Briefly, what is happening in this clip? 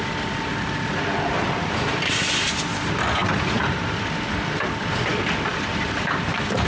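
Pneumatic battery leak tester working on an assembly line.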